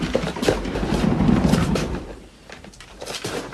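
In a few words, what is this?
cat wheel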